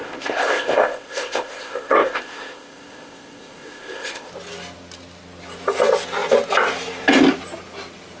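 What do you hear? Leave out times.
Irregular clinks, clatters and knocks of metal parts and tools being handled on a workbench during reassembly of a Stihl TS400 cutoff saw.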